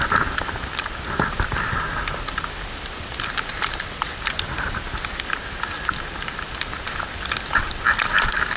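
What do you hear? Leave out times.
Footsteps crunching through fresh snow, with scattered small clicks and rustles from a handheld camera. The sound is faint and irregular.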